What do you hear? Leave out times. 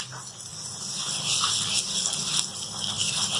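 Onions and crushed garlic sizzling in hot oil in a karahi while being stirred with a silicone spatula.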